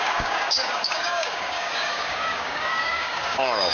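Steady arena crowd noise over a basketball court, with a basketball bouncing on the hardwood about half a second in and a few short sneaker squeaks. A voice starts near the end.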